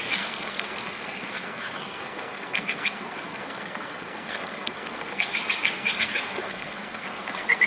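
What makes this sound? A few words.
animal calls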